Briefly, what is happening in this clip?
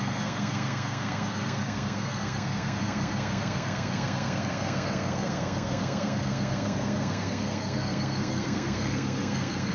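Large Meccano model crawler tractor running under its own power: a steady mechanical whir and hum from its electric drive, gearing and tracks.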